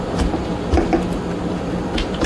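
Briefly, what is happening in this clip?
Gloved hand squishing and rubbing wet marinade into chicken pieces in a stainless steel bowl: soft wet squelches and scattered light clicks.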